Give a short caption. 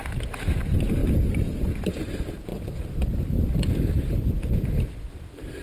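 Dry twigs and grass rustling as they are pulled up and gathered by hand.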